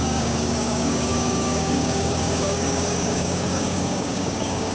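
Tractor-trailer's diesel engine running loud and steady, heard from inside the cab.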